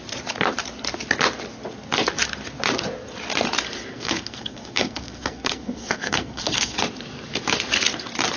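Stacked trading cards in rigid plastic toploaders being handled and sorted, the hard plastic holders giving short, sharp clicks and scrapes against one another, irregularly, about one or two a second.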